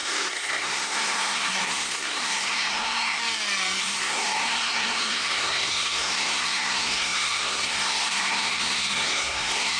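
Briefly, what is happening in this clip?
Power saw cutting wood, its motor running at high speed with the pitch sagging and recovering as it takes load.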